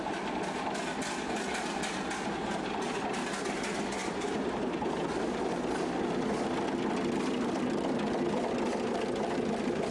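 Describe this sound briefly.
Mirrlees U type stationary diesel engine running on its first run, with distinct, regular exhaust beats over a steady drone.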